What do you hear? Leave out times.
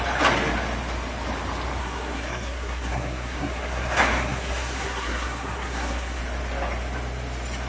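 FH200LC.3 hydraulic excavator's diesel engine running steadily while its bucket breaks and drags masonry rubble, giving intermittent sharp crashes and knocks of stone and concrete.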